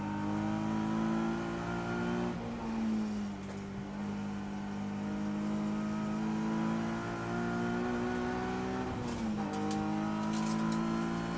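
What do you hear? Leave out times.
Nissan 350Z race car's 3.5-litre V6 heard from inside the cockpit, pulling through the gears at racing speed. The pitch climbs steadily and steps down at each of several gear changes.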